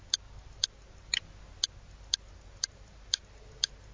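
Steady clicking, evenly spaced at about two clicks a second.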